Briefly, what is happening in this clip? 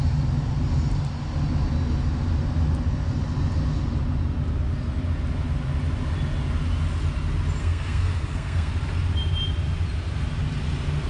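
Steady low rumble of road traffic, cars and motorbikes running past on a busy city street, with a few faint clicks.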